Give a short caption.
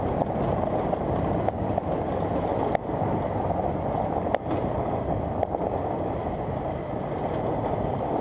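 Motorcycle riding at steady speed on a loose gravel road, heard from a camera on the bike: a constant rumble of engine, tyres on gravel and wind rushing over the microphone.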